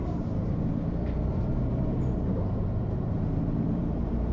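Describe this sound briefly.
Mercedes-Benz O 530 Citaro city bus under way, heard from on board. The engine drones steadily, and a whine rises and falls in pitch several times as the bus speeds up and slows.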